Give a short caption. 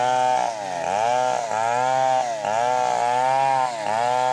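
Chainsaw engine running hard.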